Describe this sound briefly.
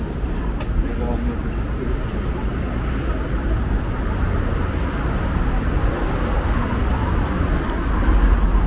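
City street traffic.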